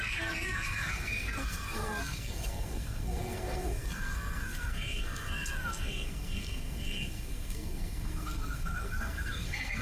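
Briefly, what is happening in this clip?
Animal calls.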